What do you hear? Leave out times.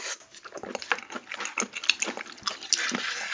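Close-miked wet eating sounds: slurping and chewing creamy cream-sauce pasta, with many small wet clicks and smacks of the mouth.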